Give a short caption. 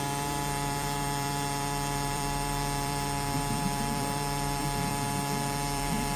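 Pen-style rotary tattoo machine (Xion Pen) running steadily while lining, a faint electric hum.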